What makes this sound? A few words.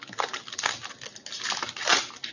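card pack wrapper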